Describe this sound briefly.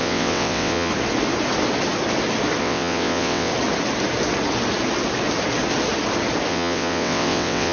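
Heavy rain falling steadily: a continuous, even hiss of downpour with no breaks.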